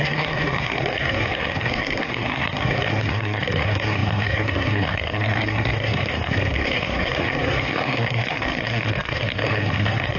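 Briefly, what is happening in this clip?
Engine of an off-road vehicle running steadily under way on a gravel trail, its low note changing a few times, under a constant rushing noise.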